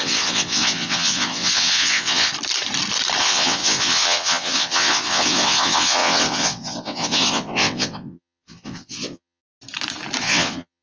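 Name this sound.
foil wrapper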